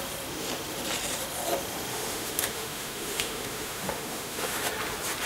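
Pencil tracing a line on a sheet of MDF: faint scratching, with a few light ticks.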